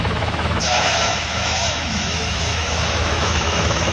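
Sikorsky H-60 Black Hawk-type military helicopter making a low, fast pass: steady rotor beat and engine drone, joined about a second in by a sudden loud rushing noise as it banks past.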